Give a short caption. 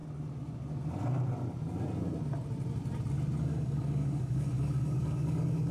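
Turbocharged LS V8 drag car's engine running with a steady note.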